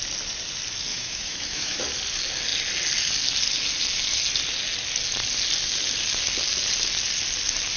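Burger patties and Spam-and-pineapple kebabs sizzling on an electric indoor grill, a steady high hiss. A few faint clicks come from metal tongs lifting the patties.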